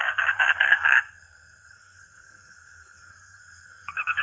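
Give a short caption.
Frog calling loudly in a fast, continuous pulsed trill.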